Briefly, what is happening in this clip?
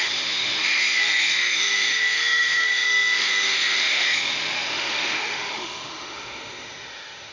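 Handheld angle grinder with its disc against a steel fence frame: a steady high whine with grinding hiss, easing briefly a few times.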